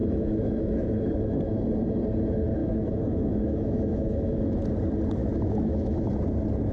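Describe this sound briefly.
Freight train of tank cars rolling past: a loud, steady rumble with a many-toned drone that holds unchanged throughout.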